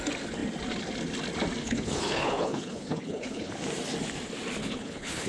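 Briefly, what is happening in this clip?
Water lapping against the hull of a small fishing boat, with scattered knocks and clicks from handling rods and gear on board.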